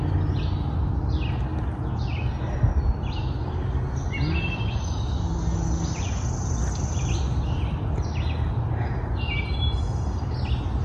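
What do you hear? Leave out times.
Several songbirds chirping and trilling over a steady low rumble.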